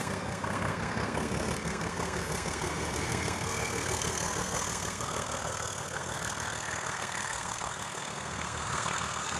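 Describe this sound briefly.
Class 37 diesel locomotive's English Electric V12 engine working hard as the train pulls away.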